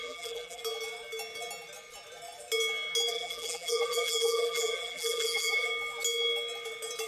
Soundscapes > Nature
campanacci mucche (cow bells)
sound of cows bells in mountain field recorded with my cellphone.
cell-phone, field-recording